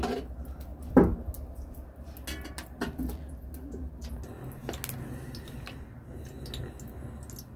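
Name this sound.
pots and utensils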